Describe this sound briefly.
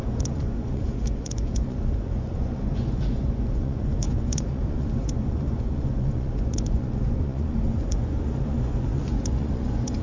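Car interior noise while driving: a steady low engine and tyre rumble.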